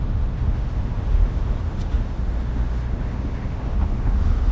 坂里村, Beigan Township - In coop
In coop, Chicken sounds
Zoom H6+Rode NT4